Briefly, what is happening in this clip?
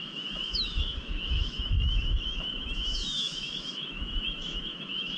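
A spring chorus of frogs calling: a steady high trill.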